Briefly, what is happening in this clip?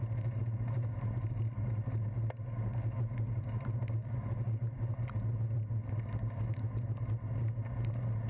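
Steady, loud, muffled rumble of a bicycle riding over wet city pavement, picked up by a handlebar-mounted action camera: road vibration and wind noise.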